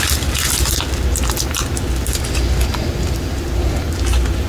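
Small clear plastic bag of square resin diamond-painting drills being squeezed and turned in the hands: faint crinkling of the plastic and light clicks of the drills shifting against each other, with a louder crinkle near the end.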